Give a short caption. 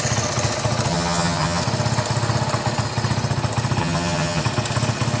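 Honda CD 70's single-cylinder four-stroke engine idling steadily with a fast, even putter.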